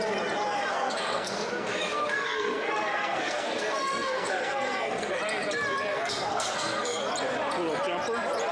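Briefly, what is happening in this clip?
A basketball being dribbled on a hardwood gym floor, with a steady din of many voices from the crowd in the stands.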